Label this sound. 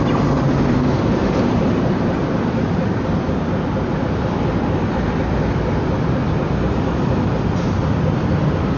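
road traffic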